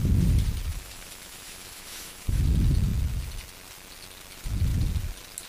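Handling noise on a handheld camera's microphone: three low rumbling bumps, each under a second long, near the start, about halfway through, and near the end.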